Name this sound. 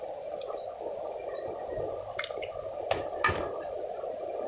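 ladle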